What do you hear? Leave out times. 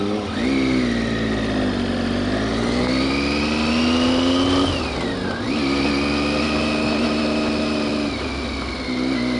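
Motorcycle engine under way, its pitch rising with the throttle and dropping sharply at several gear changes and roll-offs.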